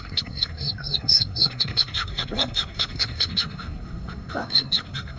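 A small bird chirping rapidly, with short high notes at about five a second. A few of the notes swoop upward, and the run thins out near the end.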